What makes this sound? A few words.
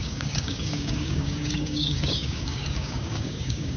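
animal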